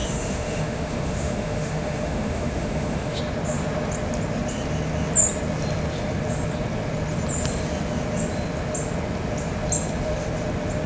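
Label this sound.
bird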